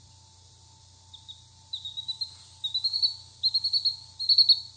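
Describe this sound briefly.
Three-day-old silkie-cross chick peeping over and over.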